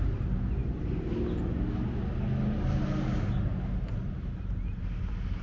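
A car engine running, its pitch rising as it revs up partway through over a steady low rumble.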